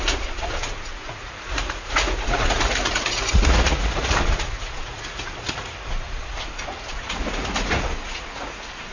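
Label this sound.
pigeon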